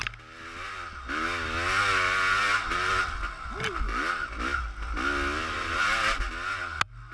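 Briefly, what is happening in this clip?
Dirt bike engine revving up and falling back again and again as it rides a rough trail, with scattered knocks and rattles from the bike over bumps.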